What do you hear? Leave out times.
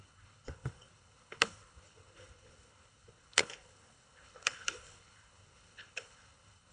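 Computer keyboard and mouse clicks: about eight sharp, irregularly spaced taps as a short word is typed slowly.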